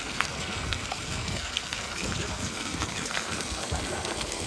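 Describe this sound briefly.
Steady trickling and splashing of water, an even hiss with faint scattered ticks.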